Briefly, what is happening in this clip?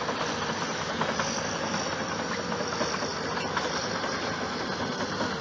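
Diesel engines of heavy earthmoving machinery, a crawler bulldozer and an excavator, running steadily as they shift soil.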